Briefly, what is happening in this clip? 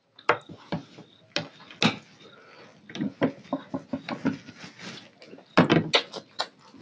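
Close-miked eating: a man biting, sucking and chewing on a piece of rohu fish head held in his fingers, making many irregular wet clicking and smacking mouth sounds.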